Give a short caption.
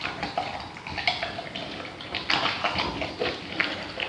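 Rottweiler eating raw meat and vegetables from a bowl: wet chewing, licking and smacking, with irregular short clicks.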